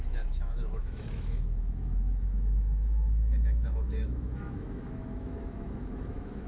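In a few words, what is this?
vehicle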